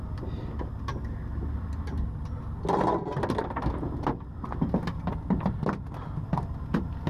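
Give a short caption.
Clicks, knocks and plastic rattles of hands handling a caught flounder with a plastic bucket and a plastic measuring strip.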